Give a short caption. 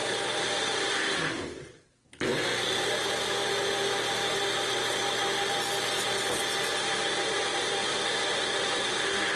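Nutribullet blender motor running at full speed, blending soaked cashews and water into cashew milk.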